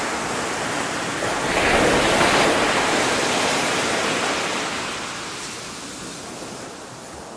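Waves washing in a rushing noise that swells about one and a half seconds in and then slowly fades out.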